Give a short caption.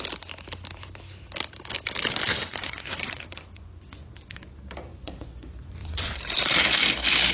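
Chocolate wrappers being torn open and crinkled by hand: irregular rustling and tearing throughout.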